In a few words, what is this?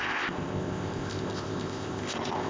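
tennis ball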